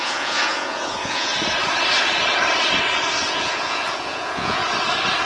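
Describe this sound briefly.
Model jet aircraft flying overhead, its engine giving a steady high whine that wavers slowly in pitch as it moves across the sky.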